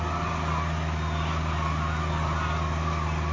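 CAT 305.5E2 mini excavator's diesel engine running steadily under working load, with a higher whine that wavers as the hydraulics lift and swing the loaded bucket.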